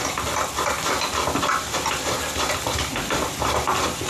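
Hand screwdriver driving a screw into a metal mounting bracket on an electrical box: a steady run of small clicks and scrapes as the screw turns.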